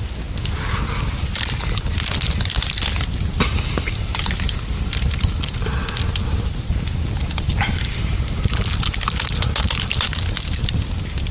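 Campfire crackling with irregular sharp snaps, thickening into denser bursts of crackle about two seconds in and again near the end.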